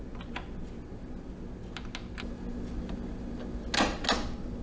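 A few faint switch clicks, then, about four seconds in, two loud mechanical clunks close together as a piano-key transport button on a Harman Kardon hk705 cassette deck is pressed.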